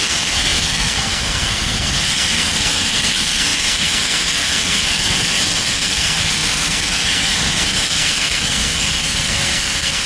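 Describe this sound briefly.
Steady in-flight noise of a flexwing microlight trike: an even rush of wind and hiss with a faint, steady engine drone underneath.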